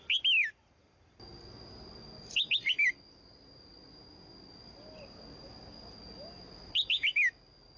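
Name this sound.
bulbul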